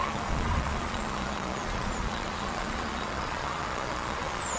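Open-air ambience with a steady low machine hum that stops about three seconds in, and a few faint bird chirps.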